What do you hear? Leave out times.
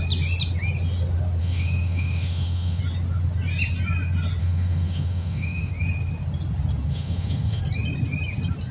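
Forest dusk chorus.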